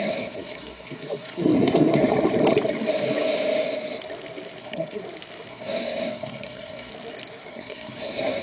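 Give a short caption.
Scuba diver breathing through a regulator underwater.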